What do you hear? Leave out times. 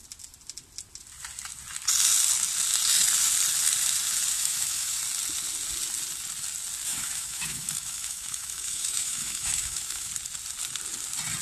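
Burger patties sizzling in a wire grill basket over a wood fire.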